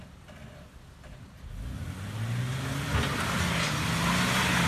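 Jeep Wrangler TJ engine idling low, then revving up under throttle as the Jeep climbs the rocky trail, growing steadily louder from about two seconds in.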